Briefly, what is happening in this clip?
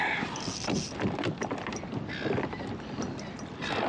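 Fishing gear being handled on a kayak while a hooked fish is played on a spinning reel.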